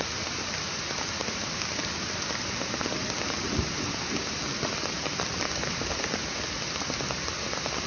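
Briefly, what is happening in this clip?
Steady rain falling, a constant hiss made of many small drop patters.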